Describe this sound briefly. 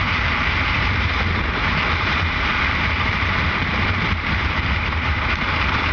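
Freefall wind rushing over a skydiver's camera microphone: a loud, steady rush of air noise with a deep low rumble.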